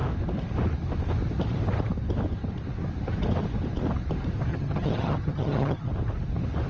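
Wind buffeting the microphone of a camera on a road bike riding at speed: a loud, steady, gusting rumble.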